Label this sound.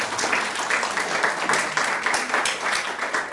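applause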